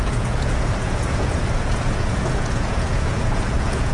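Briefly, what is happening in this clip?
Steady rain falling, an even wash of many fine drops.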